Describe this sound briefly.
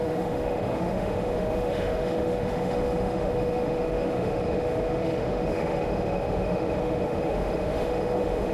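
Steady hum with several constant tones from a stationary C151 MRT train's onboard equipment, heard inside the car while it stands at the platform with its doors open.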